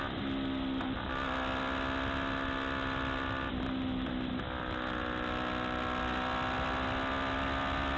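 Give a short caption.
Kawasaki Ninja 250R's parallel-twin engine running hard under way, its note rising and falling and dipping briefly several times, over steady wind rush.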